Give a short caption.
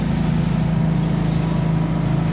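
Steady low mechanical drone, like an engine running nearby, holding an even level throughout.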